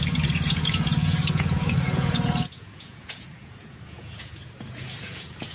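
Soaking water poured off red lentils and rice from one steel bowl into another, splashing steadily. About two and a half seconds in it cuts off suddenly, leaving near quiet with a few faint clicks.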